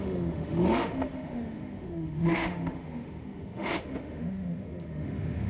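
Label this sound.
car engine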